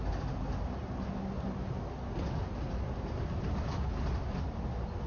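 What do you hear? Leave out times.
Alexander Dennis Enviro500 MK2 double-decker bus under way, heard from the lower deck: a loud, steady, deep engine drone mixed with road noise.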